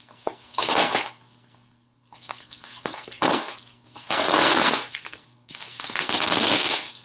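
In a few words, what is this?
packaging wrap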